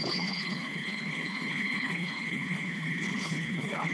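Night chorus of frogs and insects: a steady pulsing trill with higher chirping on and off over it, with a couple of faint knocks near the start and near the end.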